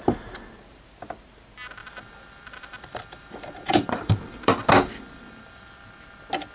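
Scissors snipping a strip of t-shirt jersey fabric: a handful of short, sharp snips, clustered about three and a half to four and a half seconds in, the last one the loudest, with light handling sounds in between.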